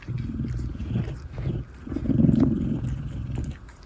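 F2 Savannah cat purring loudly in a steady rumble that swells loudest about two seconds in and dips briefly near the end.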